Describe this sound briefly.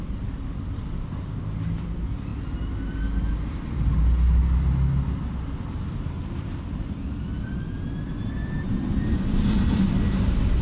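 Bucur V2A-T tram running along the track, heard from inside the passenger cabin: a steady low rumble of wheels on rails.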